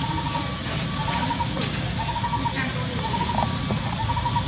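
Insects chirping: a short pulsed trill repeats about once a second over a steady high-pitched whine.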